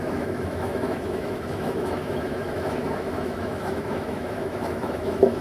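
Steady low mechanical rumble with a faint hum. One short sound comes about five seconds in.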